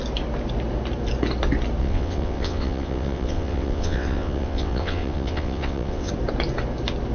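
Close-miked chewing of soft, cream-filled roll cake: faint scattered mouth clicks and smacks, over a steady low hum.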